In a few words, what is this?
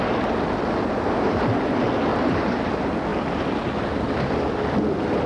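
water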